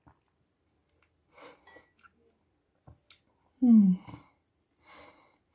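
Eating soup with a metal spoon: soft slurps and breaths with a few light clicks of the spoon against the bowl. About four seconds in comes one short, loud vocal "mm" that falls in pitch.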